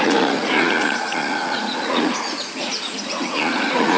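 Wildlife recording offered as the sound of an antelope: a dense, continuous mix of many short animal calls and chirps.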